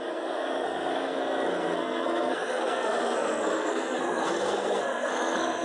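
Diesel engine of a log-laden cabover logging truck running as it crawls along, a steady droning tone. About two and a half seconds in, the sound changes to a rougher, noisier engine sound.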